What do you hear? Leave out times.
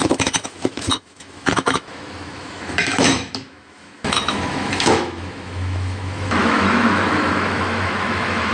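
Kitchenware clattering and knocking in quick irregular strokes.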